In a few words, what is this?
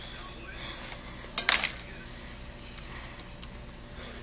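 handling noise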